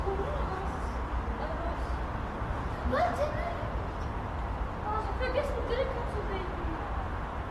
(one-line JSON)
{"title": "Bellevue Park, Bindermichl Tunnel, Linz - soccer field", "date": "2020-09-08 17:10:00", "description": "kids playing soccer\n(Sony PCM D50)", "latitude": "48.27", "longitude": "14.30", "altitude": "275", "timezone": "Europe/Vienna"}